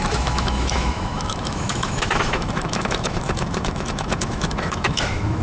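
Scattered light clicks and taps of small hard parts being handled, as a mounting bracket is fitted onto an automotive switch panel.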